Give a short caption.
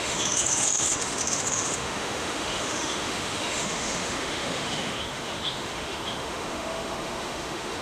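Steady outdoor background noise with small birds chirping over it.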